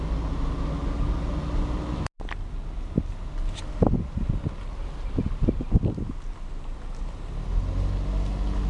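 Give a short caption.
Car driving slowly, heard from inside: a steady low engine and road rumble with a faint hum.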